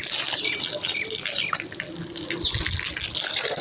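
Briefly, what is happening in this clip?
Water from a hose spraying onto hard, dry dirt ground, an uneven splashing patter.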